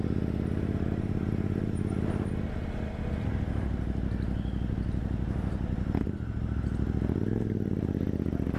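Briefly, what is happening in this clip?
Small single-cylinder motorcycle engine pulling away and accelerating.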